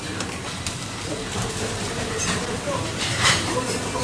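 Busy restaurant serving counter: a steady low rumble under murmured background voices, with a couple of short clinks of plates and serving utensils in the second half.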